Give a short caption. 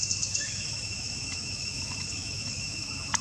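Forest insects calling: a steady high-pitched drone.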